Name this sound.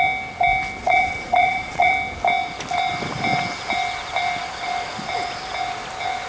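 level crossing bell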